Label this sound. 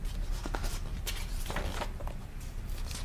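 book pages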